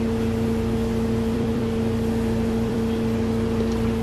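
A steady hum holding two unchanging pitches, one about an octave above the other.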